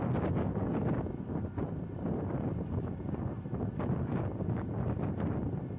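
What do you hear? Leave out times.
Wind buffeting the microphone: a loud, rumbling noise that rises and falls in gusts.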